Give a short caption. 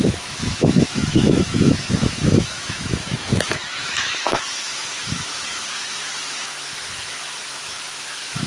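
Irregular low rumbles and bumps of handling noise on a hand-held phone's microphone, while a makeup brush is worked over the cheek.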